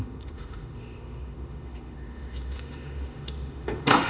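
A few small faint clicks over a steady low background hum, then one loud sharp knock with a brief ring about four seconds in, followed by a smaller click.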